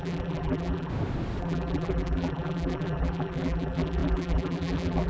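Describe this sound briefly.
Steady wind noise on the microphone of a moving boat, with the rush of water beneath it.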